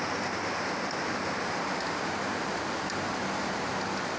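Steady background noise with a faint low hum, and a few light metallic clicks as the packing gland nuts of a multi-stage centrifugal pump are worked with a wrench.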